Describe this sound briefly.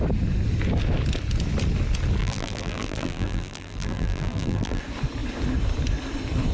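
Wind buffeting the microphone of a camera on a mountain bike riding a dirt singletrack, with the tyres rolling over gravel and frequent sharp clicks and rattles from the bike.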